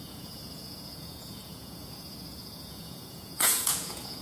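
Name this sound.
air rifle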